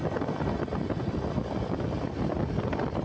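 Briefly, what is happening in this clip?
Wind buffeting a phone microphone on a moving motorcycle, a steady loud rush with the motorcycle's engine and road noise mixed in.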